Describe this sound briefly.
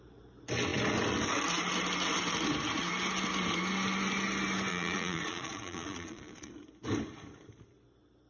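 A countertop blender with a glass jar blending water, kiwi, apple and celery into a green smoothie. After a knock.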